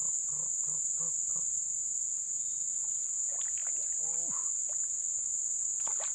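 Loud, steady, high-pitched drone of an insect chorus, with a few sharp clicks near the end.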